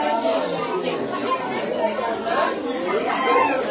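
Chatter of several voices talking at once.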